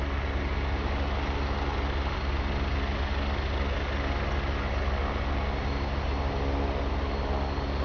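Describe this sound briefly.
Twin-turbine Agusta A109 helicopter running on the ground with its rotor turning, a steady engine-and-rotor hum with low steady tones.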